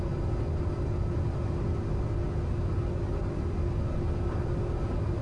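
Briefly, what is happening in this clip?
Airbus A330 flight deck noise in flight: a steady rush of air over a low rumble.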